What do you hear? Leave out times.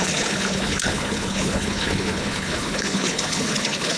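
Water lapping and trickling against a canoe hull, over a steady low hum.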